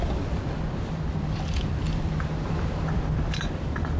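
A few light clicks and taps of camp-stove gear being handled, a steel cup and the plastic cap of a gas canister, over a steady low rumble.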